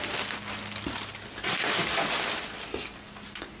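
A stack of collage papers rustling as it is handled and moved aside, with the loudest rustle about two seconds in and a small sharp tap near the end.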